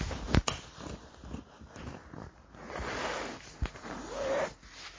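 Seven-month-old beagle puppy gnawing a pork bone up close: teeth rasping and crunching on the bone in irregular bites. A sharp knock a little under half a second in is the loudest, with another about three and a half seconds in.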